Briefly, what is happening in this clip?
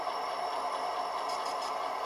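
Model San Diego Imperial Valley Railroad diesel locomotives running slowly along the track with a flatcar in tow. They make a steady mechanical rattle with a thin, high, steady whine over it and a few faint clicks.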